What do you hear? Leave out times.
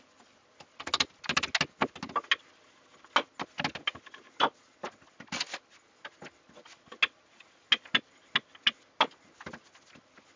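Shortcrust dough being worked by hand and rolled out with a wooden rolling pin on a worktop: a long run of irregular knocks, taps and clicks, some sharp, with quieter rubbing between them.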